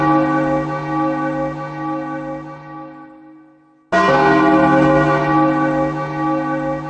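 A large church bell tolling. The ringing of one stroke fades away slowly, then the bell is struck again about four seconds in and rings out and fades again.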